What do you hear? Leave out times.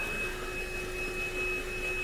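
ThisWorx 106W 12-volt handheld car vacuum, fitted with its brush attachment, switching on and running on carpet.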